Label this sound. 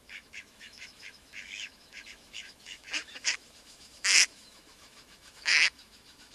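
duck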